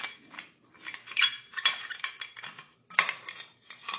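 An old military-type aluminum canteen being handled while its black screw cap is twisted off: a run of sharp metallic clinks and rattles, loudest about one and a half seconds in and again just after three seconds.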